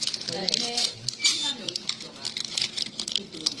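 Foil sweet wrapper crinkling in the hands: a dense run of fine crackles and rustles.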